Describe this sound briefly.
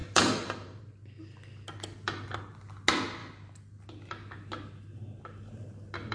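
Clicks and taps of a small precision screwdriver and a hard drive's metal casing being handled on a hard tabletop while the screws of the drive's circuit board are undone.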